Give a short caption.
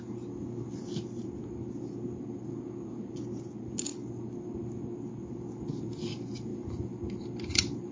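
Plastic Lego bricks being handled and pressed together: scattered sharp clicks and snaps.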